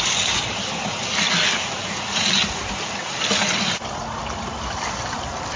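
Water from a hose running into the hopper of a gold-and-ore separator, with a rushing swell about once a second as sand is scooped in. About two-thirds of the way through it switches abruptly to a steady trickle of water pouring from the outlet pipe into a tailings tub.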